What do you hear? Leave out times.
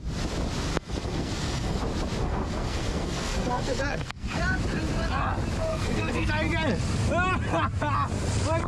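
A waterfall pouring down at close range: a loud, steady rush of falling water, with spray buffeting the microphone.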